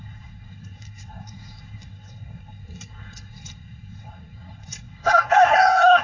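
A rooster crowing about four and a half seconds in: a few wavering notes, then one long held note.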